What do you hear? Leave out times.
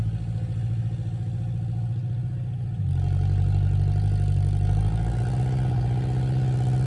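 International 544 tractor engine running steadily while tilling the garden, its pitch stepping up and down a little as the load changes.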